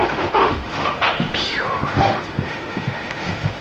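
Puppy whimpering faintly and panting, with a short falling whine about one and a half seconds in and small knocks of play.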